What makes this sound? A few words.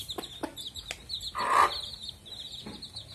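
chicken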